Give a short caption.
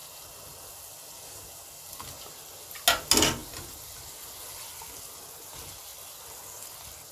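Hot frying oil sizzling faintly and steadily in a deep pan after chebakia pastries have been lifted out.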